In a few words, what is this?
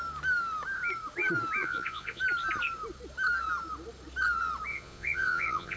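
bird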